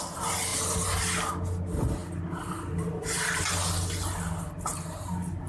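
Water sloshing and swirling in a stainless steel sink as the basin is scrubbed with a steel-wool pad and the water drains away. A low steady hum runs underneath.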